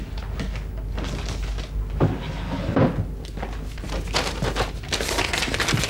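Sheet of paper rustling and crinkling as a folded letter is handled and opened, the rustling growing denser and louder over the last few seconds. Before that, a few light knocks and one sharper click as things are moved about.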